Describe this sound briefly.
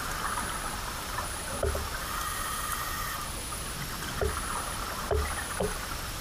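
Scuba breathing heard underwater: a faint regulator hiss on the inhale.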